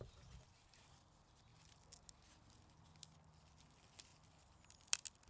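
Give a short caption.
Hazel rungs and withies being handled and shifted on leaf litter.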